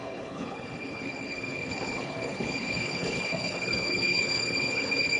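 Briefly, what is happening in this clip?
JR West 115 series electric train rolling past, its wheels squealing.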